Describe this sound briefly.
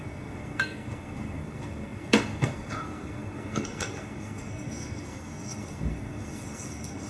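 Titanium camping mug and its lid clinking and knocking on a metal tabletop: a handful of sharp, separate clinks.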